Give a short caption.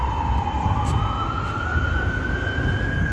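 A siren wailing.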